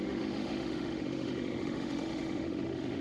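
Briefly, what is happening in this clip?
Chainsaws cutting firewood logs, the engines running steadily at high speed without a break.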